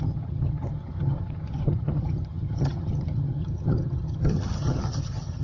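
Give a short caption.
Wind buffeting the microphone over water lapping against a mud boat's hull.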